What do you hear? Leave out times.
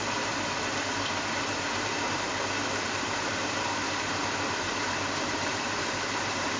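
Pork, shimeji mushroom and onion stir-fry steaming and sizzling in a covered pan: a steady hiss.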